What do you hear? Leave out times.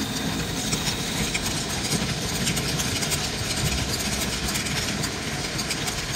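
N gauge model train with a rake of tank wagons running along the track.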